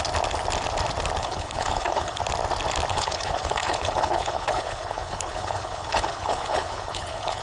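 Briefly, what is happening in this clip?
Mountain bike clattering and rattling down a loose, rocky gravel trail, with tyres crunching over stones and a constant patter of small knocks over a steady low rumble.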